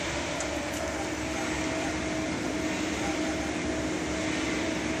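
Steady mechanical whir of running fans and motors, with a steady humming tone that firms up about a second in and holds.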